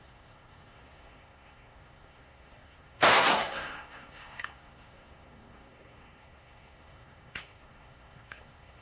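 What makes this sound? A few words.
gunshot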